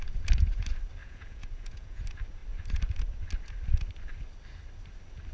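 Mountain bike rolling down dirt singletrack, with irregular clicks and knocks of the chain and frame rattling over roots and bumps over a low rumble of tyres and wind on the helmet camera.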